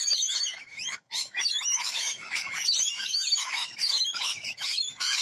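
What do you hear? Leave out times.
A large flock of rainbow lorikeets screeching and chattering all at once while feeding, a loud, dense, unbroken din with only momentary dips.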